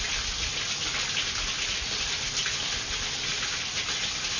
water rushing through a street drain after a big storm